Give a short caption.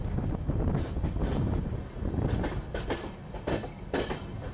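Passenger train running along the track, heard from outside the coach.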